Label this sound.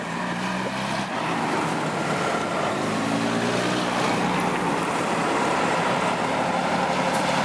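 truck engine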